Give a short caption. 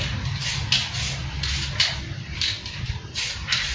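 Short, irregular hisses of an aerosol spray-paint can sprayed in quick bursts over a steady low hum.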